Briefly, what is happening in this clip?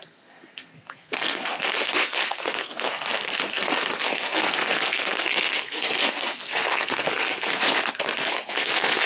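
Package wrapping being crumpled, crinkled and torn open by hand: a dense run of crackling.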